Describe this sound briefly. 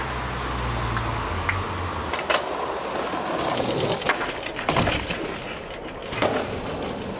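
Skateboard wheels rolling on rough asphalt, broken by a handful of sharp wooden clacks as the board's tail pops and the board hits the concrete ledge and the ground.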